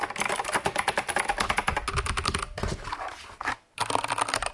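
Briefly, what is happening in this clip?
Fast typing on a Keychron C2 mechanical keyboard with tactile brown switches. After a pause with a few knocks as the other keyboard is moved, typing resumes on an Ajazz AK510 retro mechanical keyboard with clicky blue switches.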